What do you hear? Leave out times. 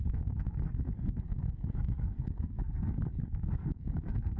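Wind buffeting the microphone of a hull-mounted camera on a small racing sailboat under way, over water rushing and splashing past the hull. A steady, loud rumble that flutters constantly.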